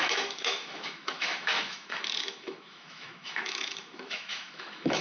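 Socket ratchet on the crankshaft pulley bolt of a Toyota 1UZ-FE V8, clicking and clacking irregularly as it is fitted and worked.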